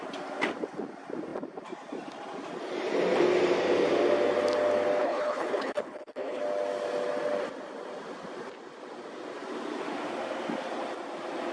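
Street traffic: a vehicle drives past, swelling in loudness about two and a half seconds in with a steady engine hum, then fading away over the next few seconds, leaving a steady street background.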